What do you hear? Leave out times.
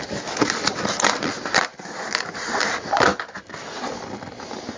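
A cardboard box being cut and opened: a utility knife blade slicing through packing tape and cardboard, with scattered scrapes, clicks and handling of the box flaps.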